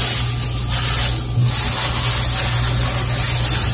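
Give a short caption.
Disposable plastic glove rubbing and rustling against oily raw ribeye steaks as they are handled, over a steady background hiss and low hum.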